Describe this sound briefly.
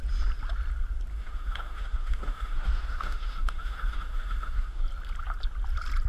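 Lake water lapping and sloshing right at the microphone of a camera held at the water's surface, with small splashes and a steady low rumble.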